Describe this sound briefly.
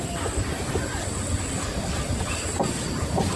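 Chickens clucking now and then in short, scattered calls over a quiet steady background.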